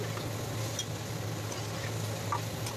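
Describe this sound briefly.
Sliced ridge gourd frying and sizzling in a nonstick pan, stirred with a spatula that clicks and scrapes against the pan now and then, mostly in the first two-thirds. Under it runs the steady low hum of an induction cooktop.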